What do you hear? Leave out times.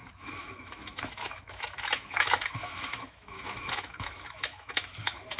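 A person chewing a bite of a chocolate, peanut butter and caramel candy bar with Reese's Pieces in it, the wet mouth making soft, irregular clicks.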